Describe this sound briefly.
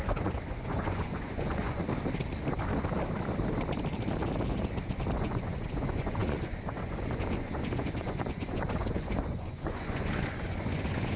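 Heavy wind noise buffeting the microphone of a camera on a mountain bike, over the rumble of knobby tyres rolling on a dirt road. Frequent small knocks and rattles come from the bike jolting over the bumps.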